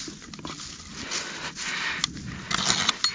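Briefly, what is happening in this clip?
Dry grass crackling and rustling under busy hands, with light metallic clinks and scrapes from a trap's wire being worked loose.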